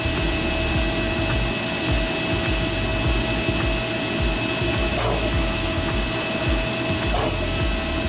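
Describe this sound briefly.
CHIKO fume dust collector running: a steady machine rushing noise with a few steady tones, as its air stirs zeolite powder up from the dust tray onto the filters.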